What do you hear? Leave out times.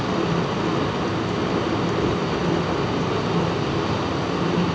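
Steady road noise inside a moving car's cabin: engine and tyres running evenly with a constant low hum.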